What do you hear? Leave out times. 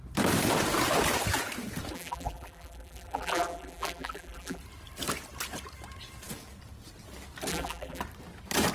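Thin ice over shallow water being broken.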